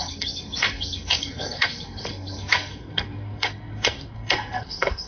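Small birds chirping in quick high notes, over a series of irregular sharp clicks or taps that are the loudest sounds.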